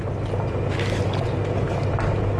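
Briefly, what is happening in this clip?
Soup bubbling at a steady boil in a stainless steel pot, with a few soft taps and rustles as leafy choy sum is dropped in.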